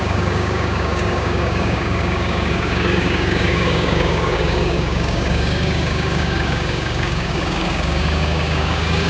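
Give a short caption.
A vehicle engine idling steadily.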